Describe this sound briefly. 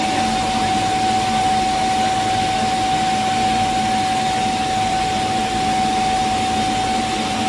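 Enamelled flat copper wire production line running: a steady mechanical whir and hiss with a constant whine.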